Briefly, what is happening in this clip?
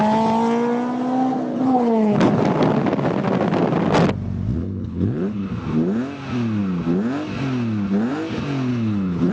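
Several modified car exhausts revving in turn: a Honda S2000 four-cylinder with an aftermarket dual exhaust, a 1998 BMW E36 M3 with a Corsa exhaust, and a straight-piped VW Jetta 2.5 five-cylinder. First comes a long rev that climbs and is held.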